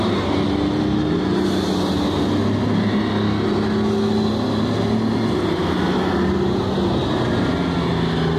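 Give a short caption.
Heavy military vehicle engines running steadily as an eight-wheeled armoured vehicle drives past, the engine note shifting slightly in pitch, with a faint high whine above it.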